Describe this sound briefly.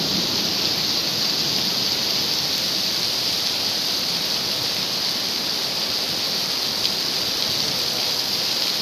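Heavy rain falling steadily onto wet open pavement, an even hiss.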